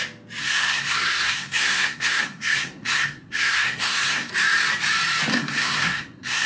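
Small combat robot's drive motors and wheels spinning it around on a wooden laminate floor in about a dozen bursts of uneven length, with short gaps as the stick is pushed and let go. It is a drive test of the steering trim, which makes the robot turn toward the side it has been biased to.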